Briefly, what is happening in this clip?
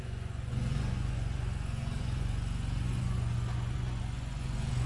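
AGT CRT23 mini skid steer's engine running steadily under load while the tracked loader drives and lifts a bucket of dirt.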